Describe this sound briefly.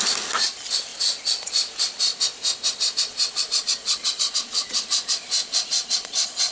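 Live-steam model steam locomotive of a garden railway hissing steam.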